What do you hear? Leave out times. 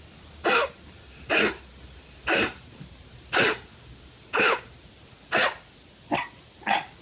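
A beagle coughing.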